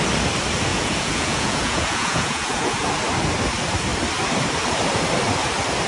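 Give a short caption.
Steady rush of a fast mountain river.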